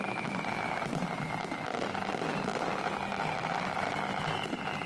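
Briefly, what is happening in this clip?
Fireworks finale: a dense, unbroken barrage of shell bursts and bangs.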